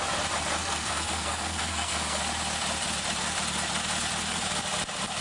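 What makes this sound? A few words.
motorcycle engine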